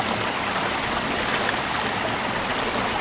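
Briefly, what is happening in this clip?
Shallow mountain stream running steadily over rocks.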